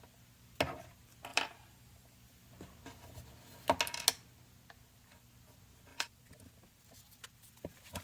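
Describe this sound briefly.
Small precision screwdriver and hard plastic headphone hinge parts making sparse, irregular clicks and taps as the hinge screw is undone and the hinge taken apart.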